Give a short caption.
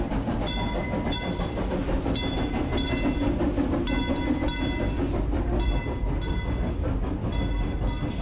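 Narrow-gauge steam train running, with a constant rumble and its wheels clicking over the rail joints.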